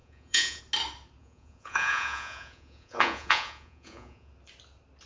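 A person slurping soup from a bowl in a few short sips, then two sharp clatters of the ceramic bowl and spoon set down on the table a little past three seconds in.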